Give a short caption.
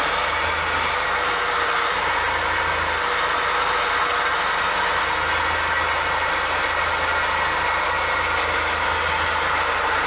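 Home-built high-speed lathe headstock spinning fast under power, belt-driven by a 24-volt motor on a variable-speed controller: a steady whirring whine of motor, belt and spindle.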